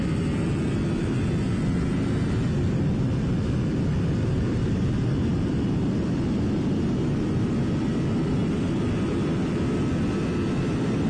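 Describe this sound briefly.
Honda VFR V4 motorcycle engine accelerating under a helmet microphone.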